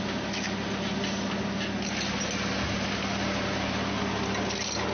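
Short metallic clinks and jingles of tie-down hooks and hardware being fitted at a car's wheel on a flatbed, a few brief bursts about half a second, two seconds and nearly five seconds in, over a steady low hum.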